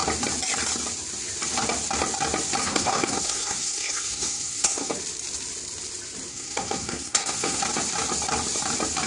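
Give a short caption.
Rice being stir-fried in a metal frying pan: a metal spoon stirring and scraping through it as the pan is tossed, with frying sizzle underneath. It goes in bouts with short pauses, and the spoon clanks sharply against the pan a few times.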